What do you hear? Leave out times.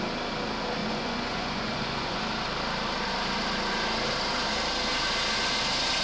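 Helicopter flying close by.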